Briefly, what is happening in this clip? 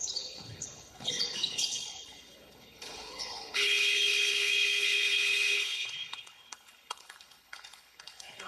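Basketball dribbling on a hardwood gym floor during a youth game, with players and spectators calling out in the gym.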